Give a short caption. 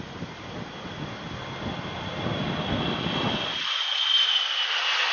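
Gulfstream IV business jet's twin Rolls-Royce Tay turbofans at takeoff power during the takeoff roll and liftoff.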